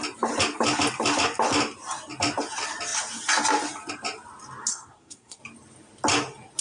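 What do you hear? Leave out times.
Wooden spatula scraping and knocking against a metal pan while stirring thick wheat halwa batter.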